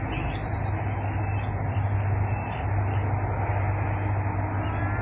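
Outdoor dusk ambience: a steady low hum and hiss, with a few faint bird calls.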